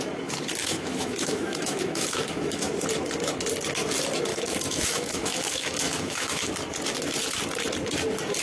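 Chocolate bar's wrapper and inner foil crinkling and tearing as they are opened by hand, a dense run of irregular crackles.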